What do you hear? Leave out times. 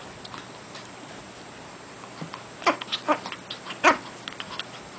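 Two Japanese Chins mouth-wrestling in play: scattered sharp clicks and snaps.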